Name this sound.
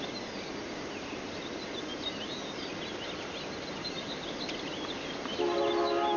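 horn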